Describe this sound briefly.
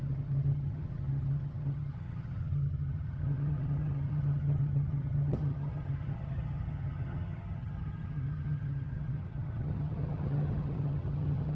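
Jeep Cherokee XJ driving, its engine a steady low hum under a dense hiss of road noise.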